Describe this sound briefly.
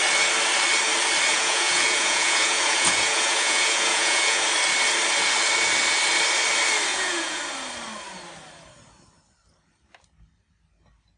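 Electric hand mixer running at a steady speed, its beaters whipping an egg and sugar batter in a glass bowl.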